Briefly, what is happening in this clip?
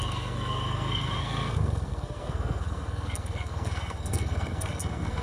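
Motorcycle engine running steadily at low riding speed on a gravel road.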